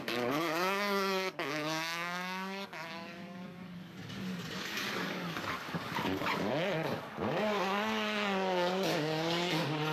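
Rally car engine revving hard under acceleration. The pitch climbs and drops sharply at each upshift, dips and swoops as the car slows for a corner, then climbs again through the gears as it accelerates away.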